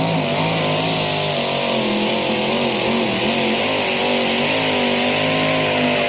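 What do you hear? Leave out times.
Supercharged Chevrolet engine of a mini modified pulling tractor at full throttle while dragging a weight-transfer sled: it revs up at the launch, holds a loud, wavering howl through the pull.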